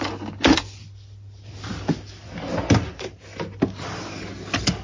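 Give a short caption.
Desk drawer and its contents being handled.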